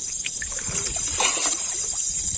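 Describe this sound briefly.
Steady high-pitched chirring of night insects, with scattered splashes and knocks in the water over it.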